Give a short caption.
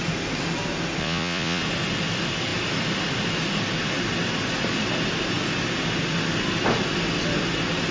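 Steady workshop background noise with a low hum.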